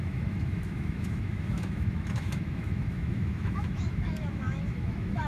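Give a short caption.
Steady low rumble of an airliner cabin while the plane stands parked at the gate.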